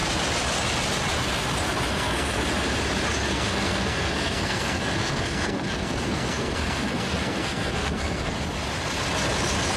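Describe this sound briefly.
A long freight train of open-top hopper cars rolling past, a steady rumble and clatter of wheels over the rails, with thin wheel squeals now and then.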